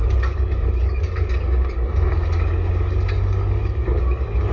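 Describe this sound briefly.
BMW Compact race car's engine heard from inside the stripped cabin at racing speed, with a heavy low drone under the engine tone.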